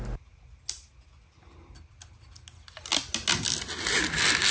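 Thin plastic protective film being peeled off a resin 3D printer's vat: a single click about a second in, then from about three seconds in a crackly, crinkling peel with sharp snaps that grows louder near the end.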